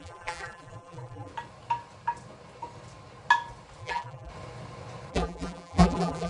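Metal cookware clinking: a skillet being tapped and scraped against a stainless steel colander while draining browned sausage, about eight light ringing taps. Two louder clattering knocks follow near the end.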